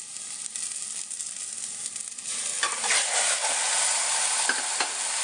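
Oil sizzling in a stainless steel pot with garlic, ginger and shiitake mushrooms frying; about two and a half seconds in, raw chicken pieces go into the pot and the sizzle grows louder and fuller, with a few knocks as the pieces land.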